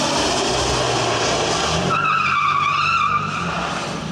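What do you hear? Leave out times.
Volkswagen Golf R's turbocharged four-cylinder engine hums steadily.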